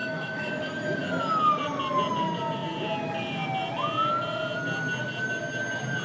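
Siren wailing in slow cycles of about four seconds, twice: each cycle rises quickly, holds high, then slides slowly down. A steady hum and rumble run beneath it.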